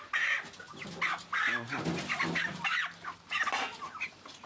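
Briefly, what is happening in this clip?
A flock of Ross 308 broiler chickens clucking and calling, many short overlapping calls coming one after another.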